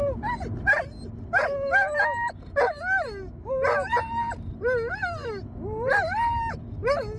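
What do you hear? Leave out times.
Dog howling in a long string of short calls that rise and fall in pitch, inside a moving car's cabin with steady road rumble underneath.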